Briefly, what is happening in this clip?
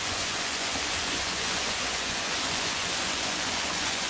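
Waterfall pouring down and splashing into a rock pool close by.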